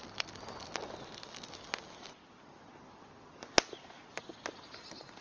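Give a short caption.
Wood campfire of split kindling and twigs crackling, with sharp pops and snaps scattered irregularly throughout.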